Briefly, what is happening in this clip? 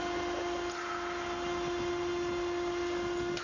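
Water-cooled spindle of a CNC stone router cutting into a stone slab: a steady whine over a continuous grinding hiss.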